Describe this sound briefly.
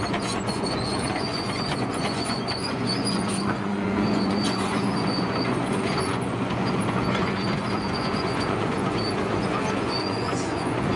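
Caterpillar 953C track loader travelling over dirt, its diesel engine running steadily while the steel tracks clank and give a high squeal that comes and goes.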